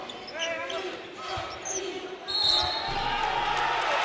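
Basketball bouncing on a hardwood gym floor during play, with voices in the arena. Crowd noise swells about two and a half seconds in.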